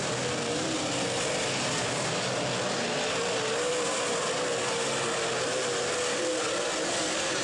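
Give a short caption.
Several late model race cars' V8 engines running hard around the track in a loud, steady drone. The engine pitch rises and falls as the cars pass and go through the turns.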